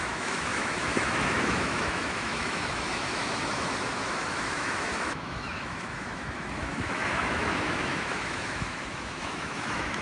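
Sea surf breaking and washing up a sandy beach, a steady rush that swells and eases every few seconds, with some wind on the microphone.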